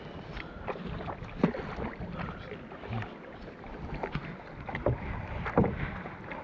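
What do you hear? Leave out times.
Kayak paddling: a paddle's blades dip into and splash the water in irregular strokes, with water sloshing against the hull.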